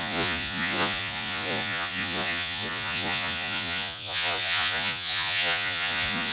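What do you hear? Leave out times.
Spring water running from a small pipe and splashing onto rocks.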